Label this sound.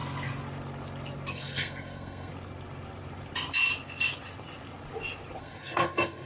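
cookware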